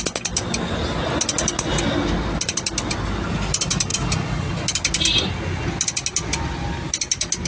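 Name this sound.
ratchet wrench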